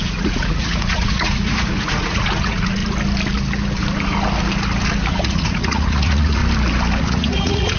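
Water splashing and trickling, with many small irregular splashes, from fish thrashing in a net full of catch as it is drawn up. A steady low hum runs underneath.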